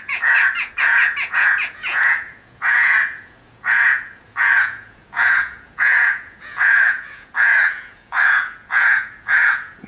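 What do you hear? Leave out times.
Crows cawing over and over in a recorded corvid morning and feeding call.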